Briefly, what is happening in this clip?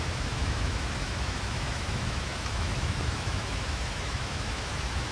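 A steady, unchanging hiss like rain, with a low rumble beneath, serving as the noise bed that masks subliminal affirmations.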